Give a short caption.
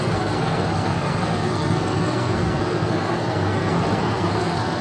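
Steady rushing background noise with a faint low hum, even in level with no distinct events.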